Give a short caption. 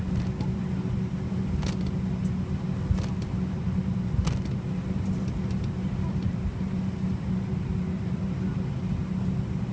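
Jet airliner cabin noise during taxi: a steady low rumble of the engines at low thrust, with a faint steady hum above it and a few light ticks.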